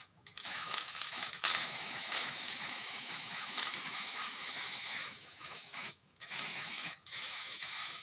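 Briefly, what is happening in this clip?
Aerosol spray-paint can hissing in repeated bursts of varying length, stopping and starting with short pauses.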